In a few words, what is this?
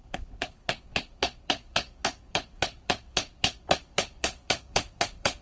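hammer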